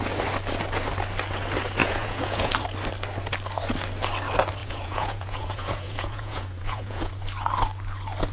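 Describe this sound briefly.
Mouth biting and chewing fluffy, frost-like ice, a string of crisp crunches one after another.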